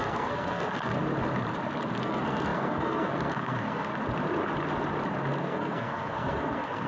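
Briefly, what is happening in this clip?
Jet ski engine running with a wavering hum as it heads off across the water, with a steady rush of water and spray.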